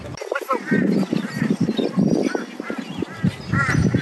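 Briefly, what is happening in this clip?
Bird calls.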